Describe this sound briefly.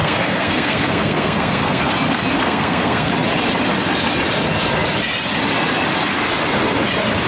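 Freight train tank cars rolling past close by, steel wheels drumming on the rails with a steady clickety-clack over the rail joints.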